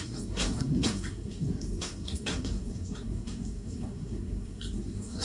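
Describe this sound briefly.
Close-miked eating.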